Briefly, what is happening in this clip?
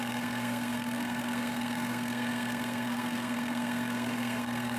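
Sears Tower home-movie projector running, its motor and film mechanism making a steady, unbroken whirring hum.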